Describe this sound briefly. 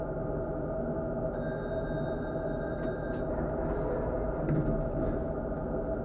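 Tatra KT4D articulated tram running, heard from the driver's cab: a steady rolling drone with a constant hum.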